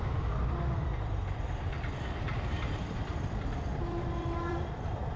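Road noise from a moving motorbike: a steady low rumble of engine and wind, with a horn sounding for about a second around four seconds in.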